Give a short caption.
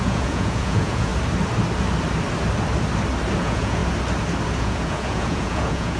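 Crushed ice pouring steadily through a delivery chute into a fishing boat's ice hold: a continuous rushing hiss like heavy rain over a low machine hum.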